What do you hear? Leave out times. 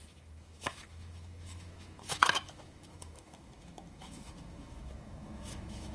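A few sharp clicks and light scrapes from handling the small metal parts of a nitrous oxide transfer pump.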